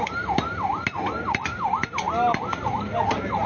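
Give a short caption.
A fast-warbling siren wails.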